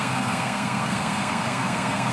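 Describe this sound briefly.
New Holland CSX7070 combine harvester running steadily under load while cutting wheat: a continuous engine drone mixed with the hum of the working machine.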